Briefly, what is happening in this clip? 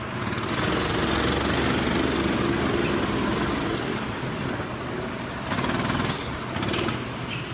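Go-karts running laps on an indoor track, a continuous engine drone.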